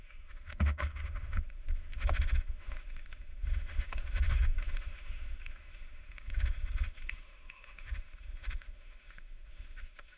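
Mountain bike ridden fast down a rough, rocky dirt trail: wind rumbling on the microphone, tyres rolling over dirt and rock, and the bike rattling and knocking over bumps. The loudest knock comes about a second in.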